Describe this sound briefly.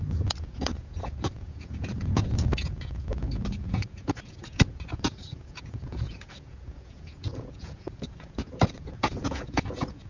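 Scattered clicks and light metallic knocks over a low rumbling handling noise, as a piston and finned cylinder barrels are handled and set onto an engine crankcase on a workbench.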